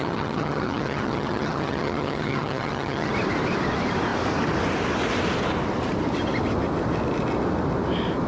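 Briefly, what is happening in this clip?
Ocean surf washing in around the shallows, with wind on the microphone: a steady rushing noise.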